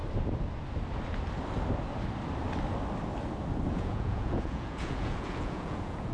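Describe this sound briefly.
Wind buffeting the microphone: a steady, heavy low rumble.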